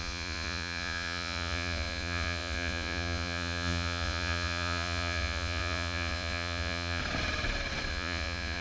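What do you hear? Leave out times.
Single-cylinder 650 cc dual-sport motorcycle running steadily as it is ridden along a dirt track, heard from a camera on the bike.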